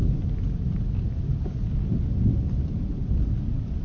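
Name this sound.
thunder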